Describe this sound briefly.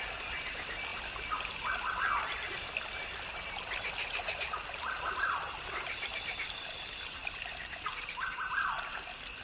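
Rainforest brook trickling and gurgling steadily.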